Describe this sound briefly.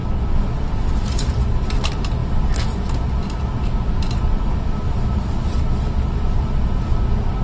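Steady low rumble and hum inside a stationary E6 series Shinkansen car, the sound of its onboard equipment while it waits at the platform.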